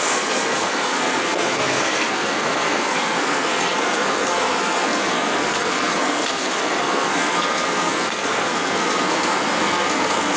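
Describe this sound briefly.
Steady forge-shop machinery noise, an even hiss and rumble, with a few light metallic clanks. No hammer blows.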